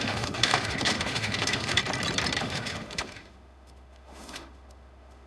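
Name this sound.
anchor chain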